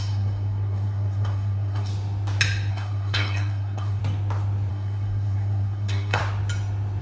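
Spoons and serving utensils clinking against plates, bowls and pots in scattered short knocks during a meal, over a steady low hum.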